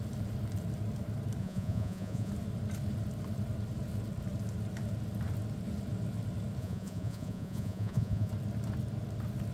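Frozen fried rice with raw egg sizzling in a frying pan while a nylon slotted spatula stirs and scrapes it, giving scattered small clicks, over a steady low hum.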